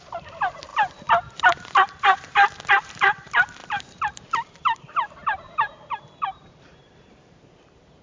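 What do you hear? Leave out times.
Turkey yelping.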